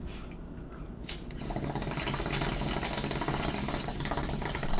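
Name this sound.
bong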